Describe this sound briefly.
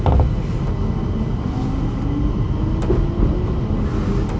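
Stockholm metro train running, heard from inside the carriage.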